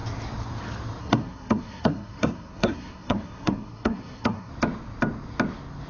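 A heavy metal tube, which the finder takes for a gun barrel, knocked against a wooden deck railing about a dozen times in a steady rhythm of roughly two and a half strikes a second, to shake packed mud and sand out of its bore.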